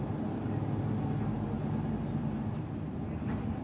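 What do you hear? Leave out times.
Mercedes OM936 straight-six diesel engine of a Mercedes-Benz Citaro C2 city bus running steadily with a low, even drone.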